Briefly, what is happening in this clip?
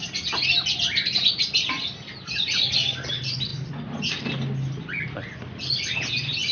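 A flock of small aviary birds chirping and chattering without pause, many calls overlapping.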